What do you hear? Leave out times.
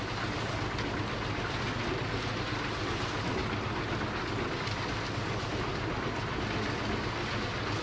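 Tilting-drum concrete mixer running steadily, its motor and turning drum making a continuous loud churning drone.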